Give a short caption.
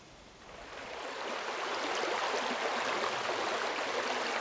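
A shallow stream rushing over stones.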